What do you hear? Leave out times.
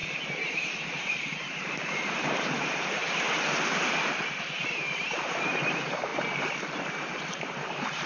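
Shoreline ambience.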